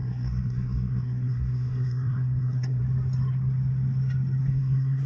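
Steady low drone of a car's engine and road noise, heard from inside the cabin while driving.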